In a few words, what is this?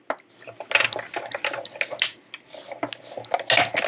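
plastic plates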